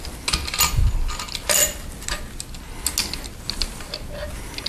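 Small metallic clicks and clinks of a valve spring compressor, valve springs and retainers being worked on a cylinder head: a scattered run of sharp ticks, with one louder clink a little under two seconds in.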